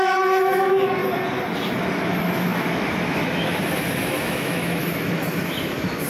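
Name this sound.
train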